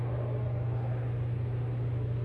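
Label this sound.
car engine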